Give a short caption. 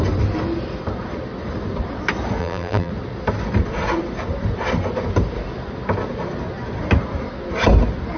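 Scattered knocks and clunks, as of hard objects being handled and set down, with quiet rustling and scraping between them.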